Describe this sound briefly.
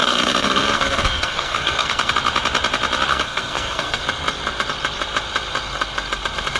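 Dirt bike engine being ridden over a rough track, its revs rising and falling as the throttle opens and closes.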